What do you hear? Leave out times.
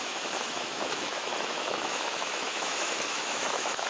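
Wind rushing over the microphone and tyre noise from a dual-motor electric scooter riding along a paved road.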